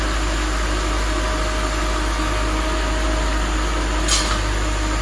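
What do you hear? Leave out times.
Kale harvester machinery running steadily: a deep rumble with constant whining tones over it.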